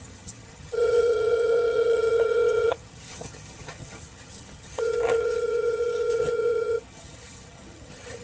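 Phone's ringback tone for an outgoing video call, heard faintly: two steady beeps, each about two seconds long with a two-second gap between them, while the call waits to be answered.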